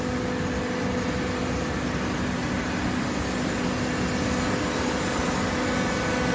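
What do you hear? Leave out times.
Horizontal hydraulic baler running.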